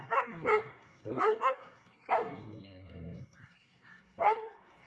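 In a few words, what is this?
dog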